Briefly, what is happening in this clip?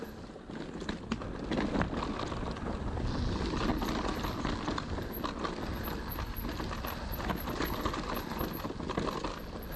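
Cube Stereo Hybrid 140 electric mountain bike ridden fast over a rough dirt and stony trail: a continuous clatter of tyres on loose stones and ground, with frequent irregular knocks and rattles from the bike.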